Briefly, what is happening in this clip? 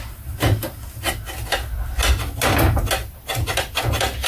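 Block of cheese being grated on a flat stainless-steel hand grater.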